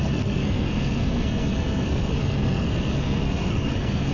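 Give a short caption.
Helicopter in flight heard from inside the cabin: a steady, loud drone of engine and rotor with a few constant whining tones above it.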